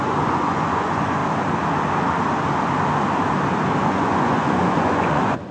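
Steady rushing noise of distant road traffic, even and unbroken, that cuts off suddenly near the end.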